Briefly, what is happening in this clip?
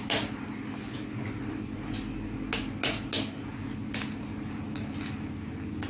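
An egg's shell tapped again and again with a knife blade to crack it: sharp clicks in irregular groups of two to four.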